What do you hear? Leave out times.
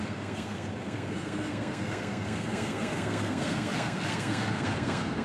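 Double-stack intermodal freight cars rolling past at close range, steel wheels clacking over the rail joints.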